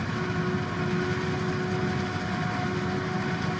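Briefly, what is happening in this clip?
Harvest machinery running steadily at constant speed: an even engine drone with a steady, unchanging whine over it.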